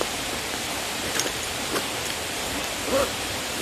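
A nylon sling pack being handled, with a few faint, light clicks and rustles as its zippers and pockets are worked, over a steady background hiss.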